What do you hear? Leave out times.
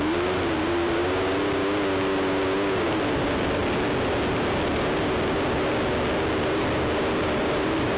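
Engine of an off-road vehicle running loudly as it is ridden along a snow-covered trail.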